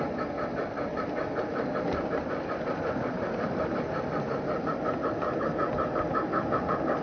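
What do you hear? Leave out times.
Electric steam-outline locomotive's onboard Phoenix sound card playing simulated steam exhaust chuffs in a fast, even rhythm, with the locomotive under throttle on a grade. A steady rumble of the train running on the track lies beneath.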